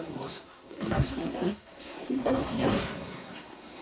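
A person's voice, low and indistinct, with a dull thump about a second in.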